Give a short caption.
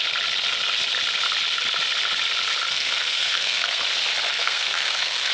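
Food frying in hot oil in a steel wok over a wood fire: a steady sizzle.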